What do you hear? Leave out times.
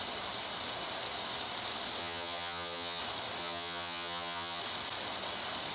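Steady, even hiss with a faint low hum underneath: background room tone, with no distinct event.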